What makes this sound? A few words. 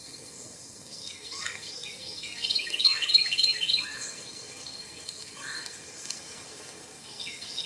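songbird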